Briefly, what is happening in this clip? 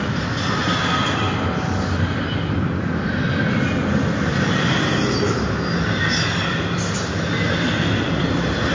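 CSX freight train passing close by.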